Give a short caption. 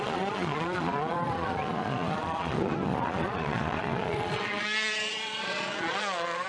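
Racing motorcycles passing at speed, their engines revving high with pitch climbing and falling in about four surges as the bikes accelerate and shift.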